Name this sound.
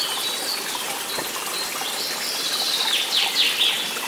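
birds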